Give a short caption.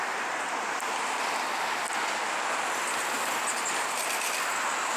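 Steady road traffic noise from cars passing on a busy multi-lane road.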